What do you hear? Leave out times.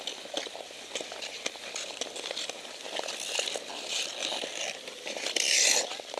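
Ice skate blades gliding and scraping over natural ice: a continuous run of clicks and scratches from several skaters.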